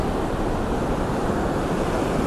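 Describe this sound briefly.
Ocean surf breaking and washing up a sandy beach.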